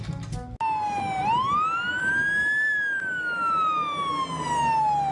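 Siren wailing in one slow sweep: it starts abruptly about half a second in, rises in pitch for a couple of seconds, falls slowly for about three seconds, then begins to rise again near the end.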